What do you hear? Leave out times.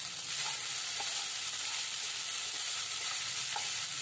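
Sweet corn fried rice sizzling in a hot kadai on high flame as it is stirred and tossed with a wooden spatula: a steady frying hiss, with a few light scrapes and taps of the spatula on the pan.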